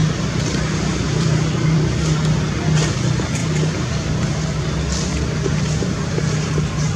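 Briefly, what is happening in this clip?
A steady low motor hum under a constant hiss, unchanging throughout, with faint high ticks now and then.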